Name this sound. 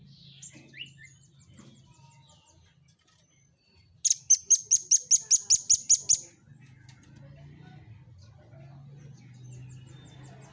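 nuthatch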